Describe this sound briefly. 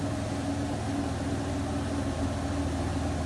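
Touch-free car wash high-pressure side sprayers running.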